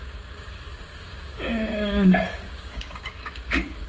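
A few light metallic clicks late on as pliers work a drum-brake shoe hold-down spring and retainer into place on the backing plate of a 1979 VW Super Beetle.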